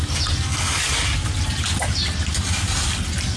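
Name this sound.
rooster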